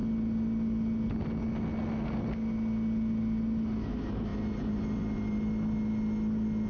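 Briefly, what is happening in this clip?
CFMoto ATV engine pulling at a steady cruising throttle.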